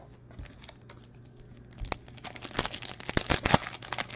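Foil trading-card pack wrapper being crinkled and torn open by hand. A dense crackling starts about two seconds in, with the loudest rip near the end.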